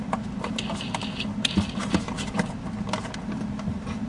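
Screwdriver driving screws back into a 3D printer's metal cover panel: a string of irregular small clicks, taps and scrapes of the driver and screws, with a brief scraping hiss about a second in, over a steady low hum.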